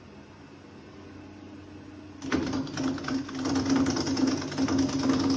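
Wood lathe running with a low hum; about two and a half seconds in, a gouge starts cutting into the spinning wood blank, a loud, rapid rattle of tool on wood with a steady drone underneath.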